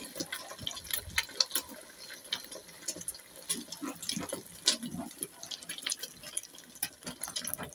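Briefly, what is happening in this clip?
Metal spoon stirring and scraping scrambling eggs in a metal pot over a wood fire.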